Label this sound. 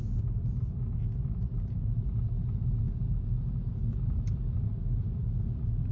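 car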